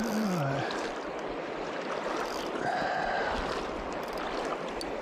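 Shallow river running steadily over gravel. A short pitched sound falling in pitch comes in the first second, and another short pitched sound about halfway through.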